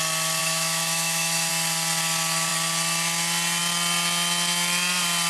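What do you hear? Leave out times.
Shindaiwa 59cc two-stroke chainsaw with an 18-inch bar and standard chain running at full throttle while rip-cutting lengthwise down through a log. The engine note holds steady, dipping slightly in pitch now and then as the chain takes load in the cut.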